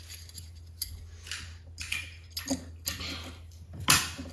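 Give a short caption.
Small stainless steel bracket and screw handled and fastened by hand with a screwdriver against a plywood panel: a run of irregular metallic clicks and taps.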